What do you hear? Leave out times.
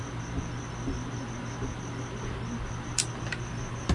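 Insect chirping in rapid, even, high pulses over a steady low hum.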